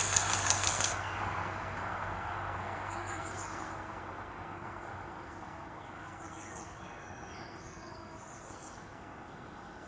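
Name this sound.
grease gun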